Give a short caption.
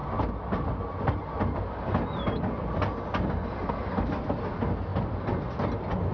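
Coal train rolling along the track, its wagon wheels clicking over rail joints on top of a steady low rumble.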